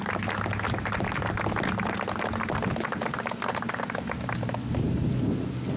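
A small crowd clapping, many hands in quick irregular claps that die away about five seconds in, over a steady low hum.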